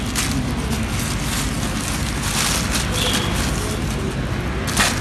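Plastic bag rustling and crinkling in irregular bursts as hands squeeze and knead damp pig-feed bran into a ball of fishing bait, with one sharper crackle about five seconds in.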